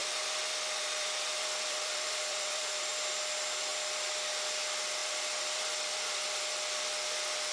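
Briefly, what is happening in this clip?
Upright vacuum cleaner's motor, overvolted on 240 volts, running with a loud, steady whine.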